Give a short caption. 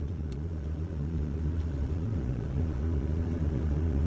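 Indoor range's electric target carrier running as it sends the paper target back downrange.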